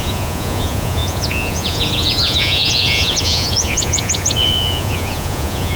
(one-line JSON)
{"date": "2022-06-07 16:15:00", "description": "Sounds of the Hardwood Creek Wildlife Management Area on an overcast summer day", "latitude": "45.23", "longitude": "-92.94", "altitude": "286", "timezone": "America/Chicago"}